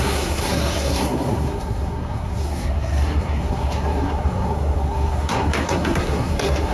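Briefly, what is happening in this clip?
Steady low machine rumble of bakery equipment.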